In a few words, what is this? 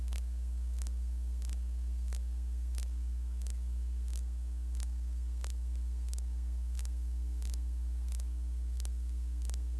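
film playback noise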